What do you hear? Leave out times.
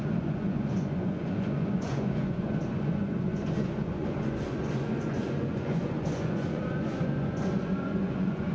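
Running noise of a ČD class 451/452 'panťák' electric multiple unit under way, heard from inside by the door: a steady low rumble of wheels and bogies.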